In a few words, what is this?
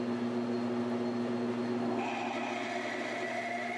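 metal lathe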